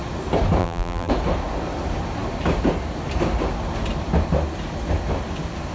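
Hankai Tramway streetcar running along its track, heard from the cab: a steady low rumble with sharp clacks, mostly in quick pairs, as the wheels pass over rail joints several times.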